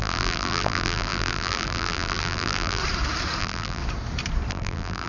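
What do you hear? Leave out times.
A boat's motor running steadily with a low rumble.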